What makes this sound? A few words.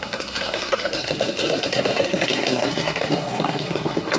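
soda pouring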